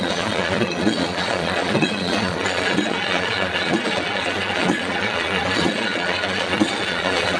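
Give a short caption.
Gear-driven mechanical punch press running continuously, its ram repeatedly stamping washer blanks out of a steel strip in a steady, rapid rhythm of metal strokes.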